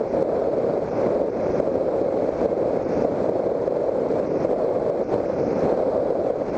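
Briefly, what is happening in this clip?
Onboard sound of a Raptor 1600 FPV model plane in flight: its electric motor and propeller running steadily, blended with wind rushing over the camera, a constant even noise with no change.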